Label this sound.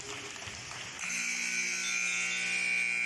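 buzzer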